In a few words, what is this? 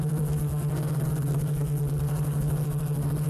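drone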